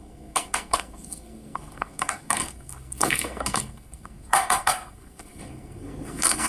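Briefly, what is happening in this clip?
Hard plastic toy pieces handled and knocked together: a plastic toy egg and toy dishes give irregular clicks, taps and short scraping rubs, some in quick clusters.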